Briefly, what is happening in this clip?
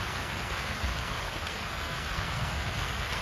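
Floating pond fountain spraying, its water falling back onto the pond surface in a steady hiss of splashing droplets, with a low, unsteady rumble underneath.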